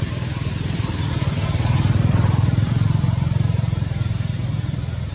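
An engine running steadily at low pitch with a fine, even pulse, swelling a little in the middle. Two brief high chirps come near the end.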